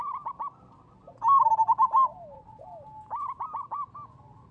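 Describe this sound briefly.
Zebra dove (perkutut) cooing over and over.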